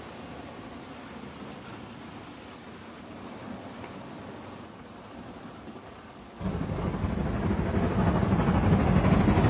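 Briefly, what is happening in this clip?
Model railway trains running on the layout's track: a faint steady running sound.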